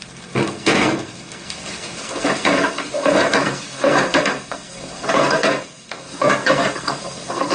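Sliced onion, carrot, cabbage and capsicum frying in hot oil in a cooking pot, sizzling while a wooden spatula stirs and scrapes them, with a louder stirring stroke about once a second.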